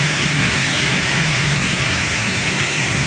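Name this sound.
engine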